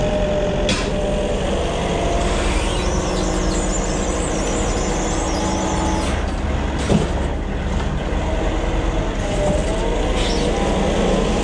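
Forklift running while it takes a pallet off a trailer bed, drives away with it and comes back, its drive whine gliding up and down in pitch as it moves. A single short knock sounds about six and a half seconds in.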